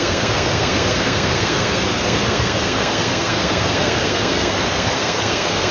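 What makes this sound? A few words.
water spout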